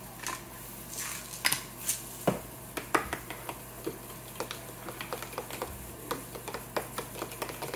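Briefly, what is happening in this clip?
Metal spoon stirring a thick mayonnaise-based garlic aioli in a small plastic bowl: quick, irregular clicks and scrapes of the spoon against the bowl, over a steady low hum.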